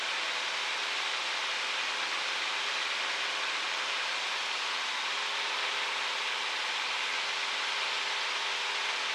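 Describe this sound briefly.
Single-engine Jodel DR1050 light aircraft's piston engine at full take-off power, heard inside the cockpit as it runs along a grass strip and lifts into the climb.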